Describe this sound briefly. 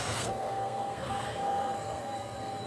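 Hoover vacuum cleaner running with a steady motor whine as its hose wand sucks air along the carpet edge.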